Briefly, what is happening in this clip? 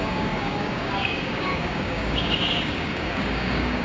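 Steady crowd and traffic noise on a busy elevated train-station walkway.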